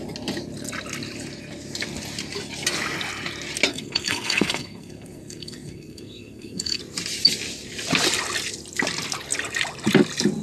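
Water sloshing and dripping as someone wades and works with their hands in a river, in irregular splashes, with one sharp click about two-thirds of the way through.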